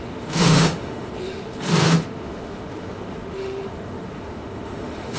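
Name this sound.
sewing machine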